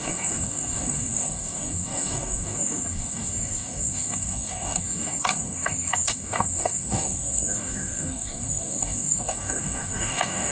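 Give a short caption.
Steady high-pitched insect buzzing throughout, with a few sharp clicks as the plastic water bottle and its tie are handled.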